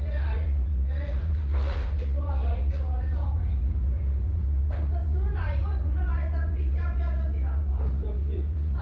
中福里, Guanshan Township - Vegetable wholesale shop
in the Vegetable wholesale shop, small Town